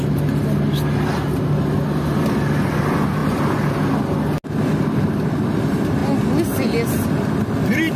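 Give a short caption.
A car driving along a road, heard from inside the cabin: a steady engine and tyre drone with road and wind noise.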